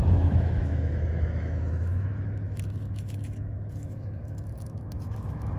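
Motor vehicle noise with a steady low hum. It is loudest at the start, fades through the middle and builds again near the end.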